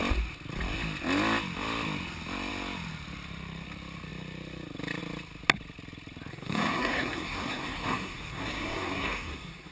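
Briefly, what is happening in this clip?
Dirt bike engine running as it rides a wooded trail.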